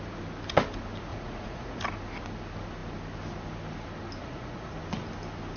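A few small sharp clicks as a laptop DDR3 SO-DIMM RAM module is worked out of its memory slot; the loudest comes about three quarters of a second in and another just before the end, with near silence between.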